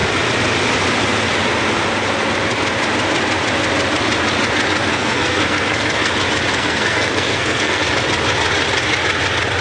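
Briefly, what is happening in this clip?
Ex-Burlington Northern GE U30C and C30-7 diesel locomotives, with their V16 FDL engines, run past close by pulling ore cars, the engines and wheels on the rails making a steady loud rumble.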